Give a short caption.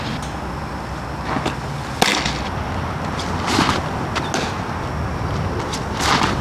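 A softball smacking into a catcher's leather mitt.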